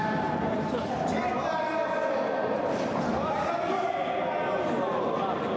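Several people's voices at once, calling out from ringside of a kickboxing bout in a large hall, with no clear words.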